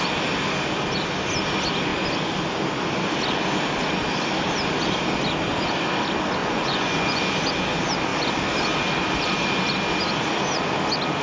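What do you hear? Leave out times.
Steady, loud roar of airliner jet engines at the airfield, with many short high chirps over it.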